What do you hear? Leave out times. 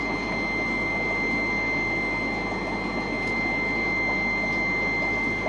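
Steady machine-like hum and hiss with a constant thin high whine.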